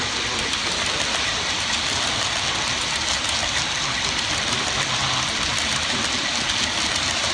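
Model-railroad coal hopper cars rolling past on the track: a steady rushing whir of small wheels on rail, sprinkled with many quick light clicks as the trucks pass over rail joints.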